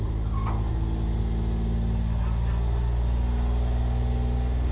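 Race car engine running hard at a fairly steady speed, a loud low drone heard from inside the stripped cockpit.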